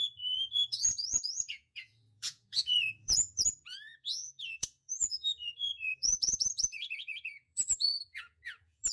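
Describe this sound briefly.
A caged hill blue flycatcher (tledekan) singing continuously in rapid, varied whistled phrases of quick rising and falling notes, with short sharp clicks between the phrases.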